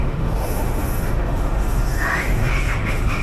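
Newborn macaque giving short, high squeaks in scattered bursts, clustered near the end, over a steady low background rumble.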